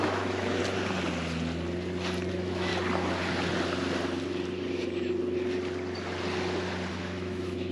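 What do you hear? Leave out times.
Motorboat's outboard motor running steadily.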